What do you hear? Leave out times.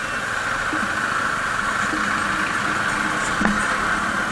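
Two short horn toots in quick succession, over the steady hum of a motorcycle riding along.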